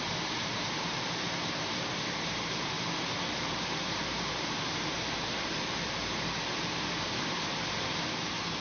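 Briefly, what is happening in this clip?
Steady machinery noise of sock knitting machines running in a factory: an even, hiss-like drone without distinct strokes.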